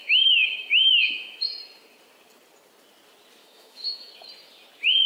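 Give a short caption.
Bird-like chirping: a run of three quick rising-and-falling chirps.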